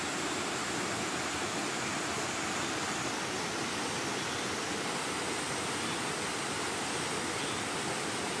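Mountain stream water rushing steadily, an even hiss with no breaks.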